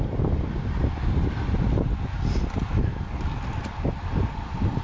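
Wind buffeting the microphone of a camera on a road bike riding at race speed: a loud, heavy low rumble that surges irregularly, with tyre and road noise mixed in.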